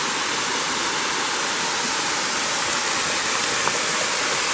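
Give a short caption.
Small woodland waterfall and brook rushing steadily.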